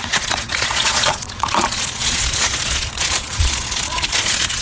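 Packaging being handled and opened: a small cardboard box and a clear plastic bag crinkling and rustling in the hands, with irregular sharp crackles throughout.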